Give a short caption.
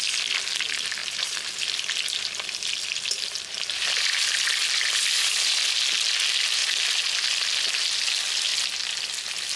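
Rohu fish pieces frying in hot oil in a steel kadhai, a loud, dense sizzle.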